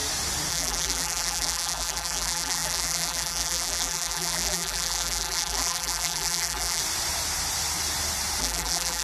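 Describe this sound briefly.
Dandelion-hemisphere fountain nozzle spraying.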